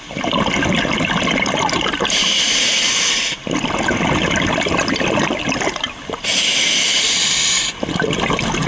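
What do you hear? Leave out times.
Scuba diver breathing through a regulator underwater.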